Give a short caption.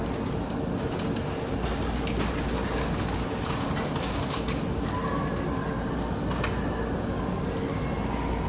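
Steady hum of a large store's ventilation and background noise.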